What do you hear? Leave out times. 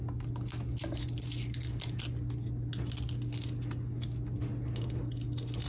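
Garlic cloves being peeled with a serrated knife over a plastic cutting board: the papery skin crinkles and tears.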